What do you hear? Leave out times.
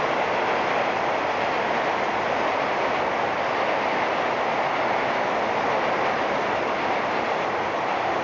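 Electric commuter train running across a steel truss railway bridge: a loud, steady rushing noise of the wheels on the rails, with no single knock or horn standing out.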